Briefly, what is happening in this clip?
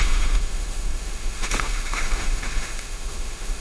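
A fluke (summer flounder) thrashing and splashing in a landing net at the water's surface, in two spells.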